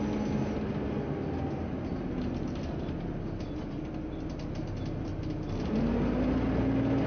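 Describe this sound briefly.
Volvo B7TL double-decker bus from the upper deck, its cooling fan whining like a hoover over the running engine, with light interior rattles.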